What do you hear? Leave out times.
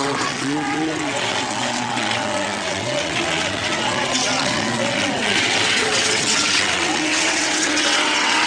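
Several stock car engines of the over-1800 cc class racing on a dirt track, revving hard with pitches that keep rising and falling as the cars accelerate and lift off for the turns.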